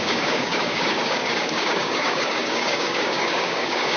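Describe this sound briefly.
Small birds chirping repeatedly over a low rumble, with a couple of thumps.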